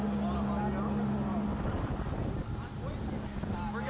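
Motorboat running under way: a steady engine hum over the rush of wind and water, with wind on the microphone. The hum drops back a little under two seconds in, leaving mostly the wind and water rush, with faint voices.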